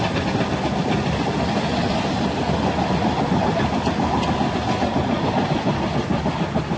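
Heavy diesel engines running steadily. The sound cuts off abruptly near the end.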